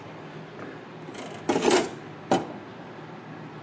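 The metal front cover of a solar disconnect enclosure being opened: a rattling scrape about two seconds in, then a sharp click, over a steady low hum.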